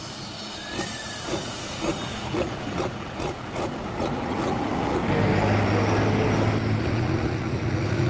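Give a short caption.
Turbocharged International farm tractor's diesel engine pulling a weight-transfer sled: a few short revs.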